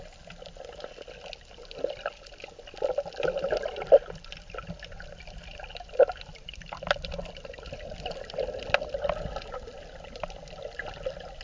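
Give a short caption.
Underwater sound muffled through a camera's waterproof housing: an uneven wash of moving water that swells and eases, with many scattered sharp clicks.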